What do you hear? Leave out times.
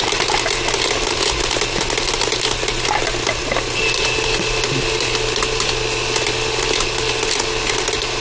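Playback noise of a worn old film print: dense, irregular clicking and crackle over a steady low hum, with a faint higher whine that comes and goes.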